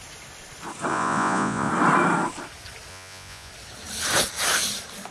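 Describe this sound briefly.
A heavy stone pestle knocking a few times in a stone mortar.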